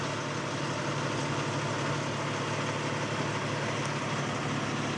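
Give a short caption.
Semi truck's diesel engine idling steadily up close.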